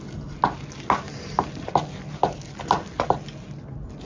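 A metal spoon knocking against a stainless steel bowl about twice a second while stirring chickpea flour and water into a stiff dough.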